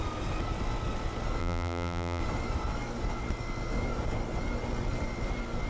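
Off-road buggy's small petrol engine running at high revs under way on a bumpy dirt track, a steady whine climbing slowly in pitch over a low rumble of wind and bumps.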